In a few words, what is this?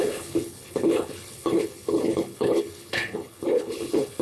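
stirring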